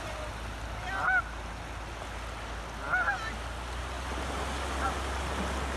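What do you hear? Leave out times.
Canada geese honking.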